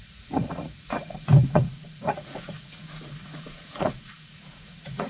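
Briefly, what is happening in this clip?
Irregular metal clicks and taps, some ringing briefly, as a snap ring is worked into place on the drive gear inside a truck transmission case.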